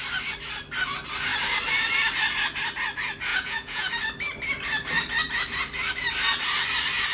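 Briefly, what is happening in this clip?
Fledgling birds giving loud, harsh begging calls almost without a break, with only a few brief pauses. They are begging to be fed.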